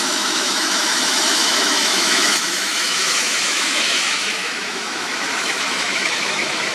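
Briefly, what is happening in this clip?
Road traffic on wet asphalt: truck and car engines running as they approach, with tyre noise from the wet surface. The sound changes abruptly a few times.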